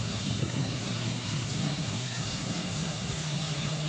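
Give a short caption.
John Deere 5050D tractor's three-cylinder diesel engine running steadily as it pulls a rotary tiller through a flooded paddy, a continuous drone with a few short knocks.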